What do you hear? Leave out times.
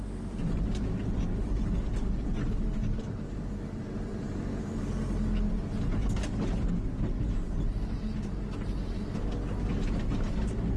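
Kubota KX121-3 mini excavator's diesel engine running steadily as the machine works, with scattered short knocks.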